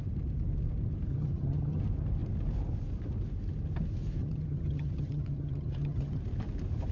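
Alfa Romeo Spider V6 driving slowly on snow with snow chains fitted, heard from inside the cabin: a steady low engine and tyre rumble, with a few faint clicks.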